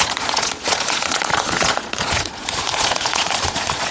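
Plastic poly mailer crinkling and rustling in the hands as it is handled and opened: a dense run of small crackles.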